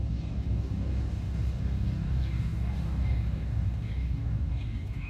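Steady low rumble, like passing traffic. Above it, short high chirps and a buzzing call repeat between about two and a half and four and a half seconds in.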